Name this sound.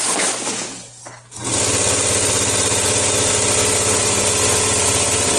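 sewing machine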